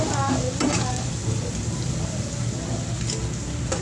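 Hot oil sizzling steadily in a wok as carrot-and-egg fritters fry. A couple of sharp clicks of metal tongs against the pan come a little under a second in, with lighter ticks later.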